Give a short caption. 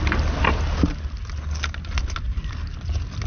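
Scattered clicks and knocks of caught crabs being handled and sorted, over a low steady rumble.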